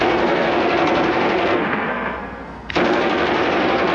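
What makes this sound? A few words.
machine gun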